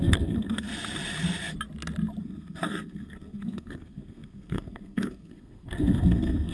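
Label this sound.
scuba bubbles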